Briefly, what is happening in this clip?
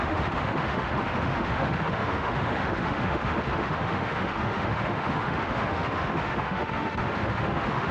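A huge crowd cheering in a steady, unbroken roar.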